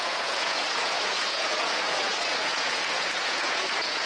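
A large crowd applauding steadily at the end of a fireworks show.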